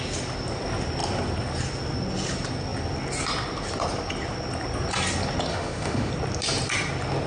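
Watermelon being eaten by the pets: soft wet chewing and smacking, with a handful of short sharp clicks spread through.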